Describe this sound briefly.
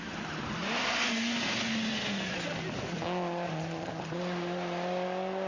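BMW E30 rally car's engine under hard acceleration on gravel. The revs dip early.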